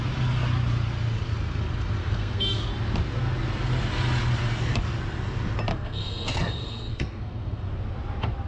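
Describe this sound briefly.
Steady rumble of street traffic, mostly motorbikes.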